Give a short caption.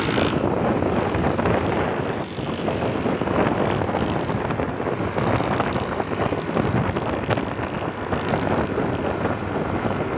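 Wind rushing over the microphone of a moving motor scooter, with the scooter's engine drone underneath.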